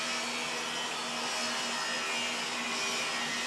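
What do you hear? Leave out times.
Ryobi 10-inch table saw running.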